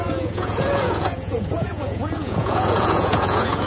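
Several people talking over one another, over a steady low hum.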